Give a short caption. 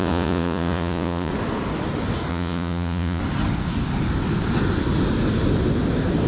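Surf breaking and washing up a sandy beach, with wind rumbling on the microphone.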